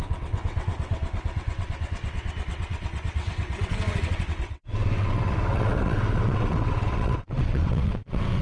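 Royal Enfield Classic 350's single-cylinder engine idling with an even thump, about eight beats a second. After an abrupt break about four seconds in, it runs louder and steadier as the bike is ridden.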